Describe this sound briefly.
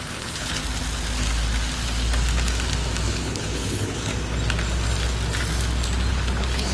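Riding noise from a moving trike picked up on its on-board camera.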